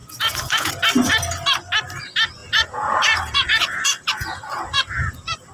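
Zebra finches calling and singing: a fast string of short, repeated notes from several birds, after a brief lull at the start.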